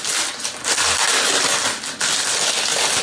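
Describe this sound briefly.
Plastic packaging being handled and opened by hand.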